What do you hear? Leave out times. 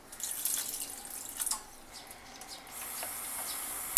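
A steel spoon clinking and scraping against the metal sides of an open pressure cooker as the curry is stirred: a quick run of sharp clinks.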